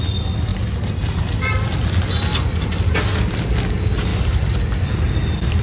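Thin plastic dry-cleaning garment covers crinkling in short rustles as they are handled, over a steady low background hum.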